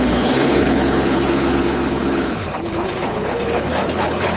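TYM T25 tractor's small Yanmar diesel engine running at high revs while driving a PTO forestry mulcher. About two and a half seconds in, the engine's pitch drops sharply, and it runs on at lower revs.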